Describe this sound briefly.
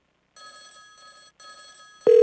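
Telephone line tones from an outgoing call being placed: a faint pitched tone in two short pieces.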